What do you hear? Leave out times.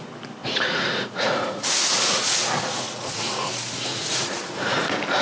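A man breathing hard, catching his breath after exertion, in repeated noisy breaths.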